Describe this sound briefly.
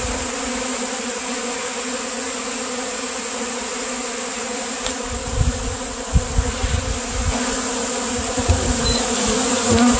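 Dense, steady buzzing of a large cloud of honeybees in a robbing frenzy over combs of crystallized honey, with some low rumbling now and then.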